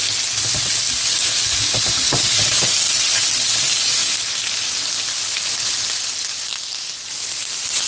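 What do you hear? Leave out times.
Sliced carrots sizzling in sesame oil in a nonstick frying pan as they brown, stirred with a slotted spatula that scrapes and taps the pan now and then.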